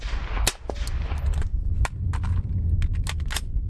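Suppressed 5.56 AR pistol with an 8-inch barrel and a Wolfpack Armory Disruptor 556K suppressor, fired semi-automatically: about ten sharp shots in quick, uneven succession. A steady low rumble runs under them.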